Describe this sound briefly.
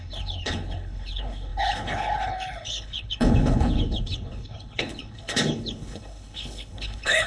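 Chicks peeping steadily in a busy high chorus while they forage with their hen.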